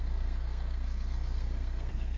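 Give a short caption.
A steady low hum throughout.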